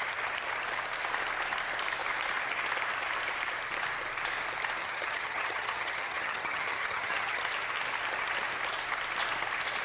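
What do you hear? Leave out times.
Audience applauding: after a brief hush.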